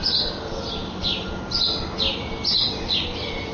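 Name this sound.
bird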